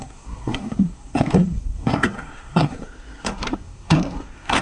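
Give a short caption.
Footsteps walking along a wooden plank boardwalk.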